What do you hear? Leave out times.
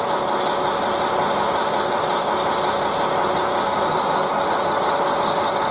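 KiHa 40 diesel railcar engine idling steadily with a constant hum and whine.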